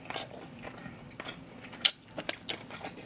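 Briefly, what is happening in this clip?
Close-up eating sounds of cold spicy chewy noodles: repeated loud, irregular slurps of noodles and wet chewing, with crunching from the fried topping bits.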